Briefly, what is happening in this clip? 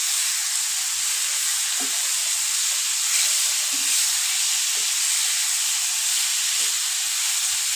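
Marinated chicken pieces sizzling in hot oil in a frying pan: a loud, steady hiss, with the occasional scrape and tap of a wooden spatula stirring the pieces.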